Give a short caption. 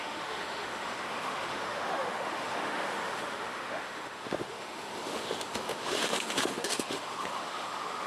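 Outdoor woodland ambience: a steady hiss with a few faint bird chirps.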